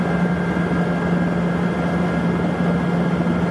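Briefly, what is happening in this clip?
Eurocopter EC120 Colibri helicopter running on the ground, heard from inside the cabin.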